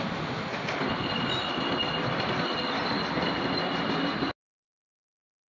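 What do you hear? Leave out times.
Metal lathe cutting steel.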